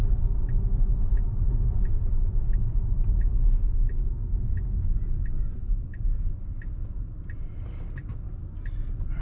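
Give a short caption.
Road and tyre rumble inside the cabin of a Tesla electric car driving on a residential street.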